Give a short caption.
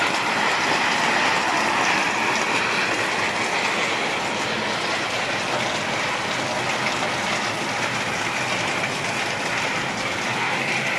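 Heavy rain falling steadily, with water streaming off the roof edges.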